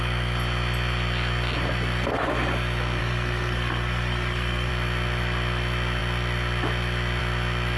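Steady low electrical hum. A short bump about two seconds in, and two faint clicks later.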